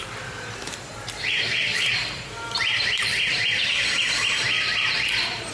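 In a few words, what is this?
bird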